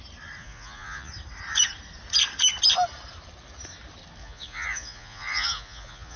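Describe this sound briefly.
Mixed waterbirds calling: clusters of short, sharp calls and squawks.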